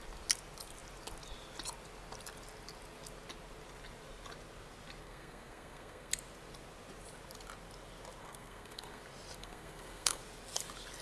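A person chewing a mouthful of chicken close to the microphone, with faint, irregular wet clicks and smacks from the mouth.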